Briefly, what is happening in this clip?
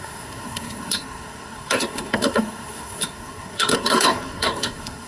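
Ratchet and socket tightening the bolts of a lawn mower blade: scattered sharp metallic clicks and clinks, bunched in a few short runs.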